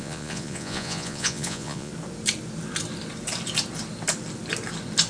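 A person biting into and chewing rotisserie chicken close to the microphone: scattered short wet mouth clicks and smacks over a steady low hum.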